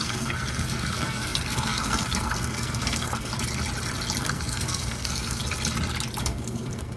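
Water running steadily from a tap, a continuous hiss that cuts off about six seconds in, over a steady low hum.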